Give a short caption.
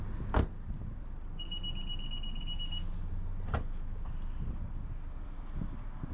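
Steady low hum of a car running.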